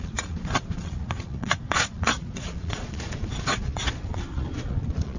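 A metal hand trowel scraping dry leaves and grit across a concrete gutter in a quick, uneven run of short, sharp scrapes. The loudest strokes come about one and a half seconds in.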